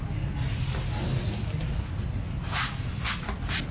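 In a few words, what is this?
drill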